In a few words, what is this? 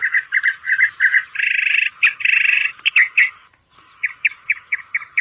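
bird chirping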